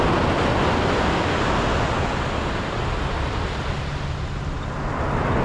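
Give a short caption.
Sea surf breaking on a beach.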